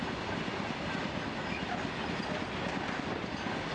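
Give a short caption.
A long freight train of blue open-top steel wagons rolling past close by, its wheels clattering steadily over the rail joints.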